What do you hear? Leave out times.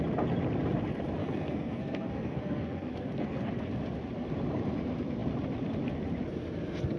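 Truck driving slowly on a rough dirt road, heard from inside the cab: steady engine and tyre noise with a few short knocks and rattles.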